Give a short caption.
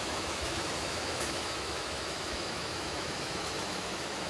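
Model trains running on a large layout: a steady whirring rumble of small electric motors and wheels on the track.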